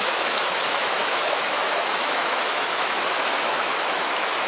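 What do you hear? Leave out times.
A small rocky stream running steadily over stones, rock structures and woody debris.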